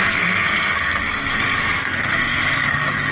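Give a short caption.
Arctic Cat two-stroke snowmobile engine running under way on the trail, its pitch rising and falling again and again as the throttle is worked, over a steady rushing noise.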